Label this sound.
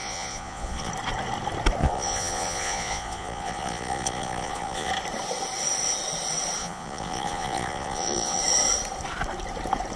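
scuba regulator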